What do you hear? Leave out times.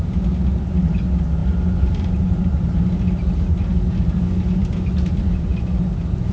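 Double-decker bus cruising on a highway, heard from inside the passenger cabin: a steady low engine and road rumble.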